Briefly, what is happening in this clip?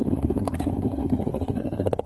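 Honda CRF230L dual-sport motorcycle's single-cylinder four-stroke engine running while riding a dirt trail, heard from a camera mounted on the bike.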